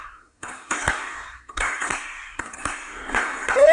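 Hand claps: about eight single sharp claps in an uneven rhythm, each with a short ring of room echo.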